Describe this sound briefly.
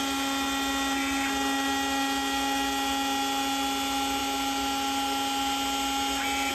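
CNC mill spindle running with a small end mill cutting aluminium plate: a steady machining whine with several constant tones, and a few brief chirps along the way.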